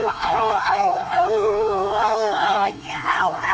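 A woman moaning and wailing in pain, in long wavering cries, then shorter broken ones near the end, after a fall from a grape-stomping platform.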